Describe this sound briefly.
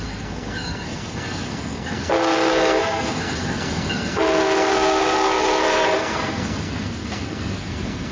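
Diesel locomotive 508's air horn sounding.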